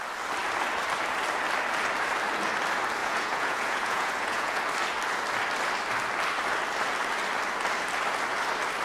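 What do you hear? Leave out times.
Audience applauding.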